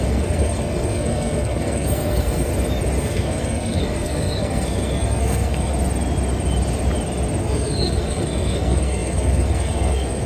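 Outdoor ambience: a steady low rumble, with a faint high insect trill throughout and a few short bird chirps about three and a half, four and a half, seven and a half and nine and a half seconds in.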